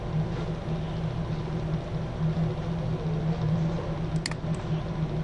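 Steady low hum of background noise through a computer microphone, with one sharp mouse click nearly four and a half seconds in.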